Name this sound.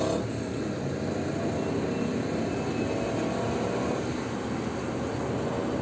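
car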